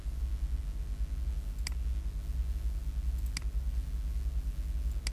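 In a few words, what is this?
mouse click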